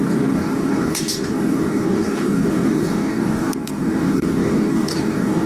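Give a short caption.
Propane gas forge burner running with a steady low rush, while a hammer strikes hot steel on the anvil at irregular intervals, forging a square-bar wall hook.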